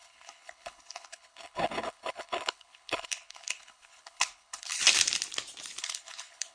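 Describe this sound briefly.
Foil wrapper of a counterfeit Pokémon booster pack crinkling and tearing as it is ripped open. A few short crinkles come first.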